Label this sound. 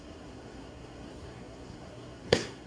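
catcher's mitt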